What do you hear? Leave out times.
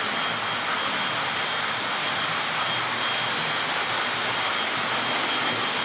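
OO-gauge model trains running on the layout's track: a steady whirr of small electric motors and wheels rattling over the rails, with a thin high whine held throughout.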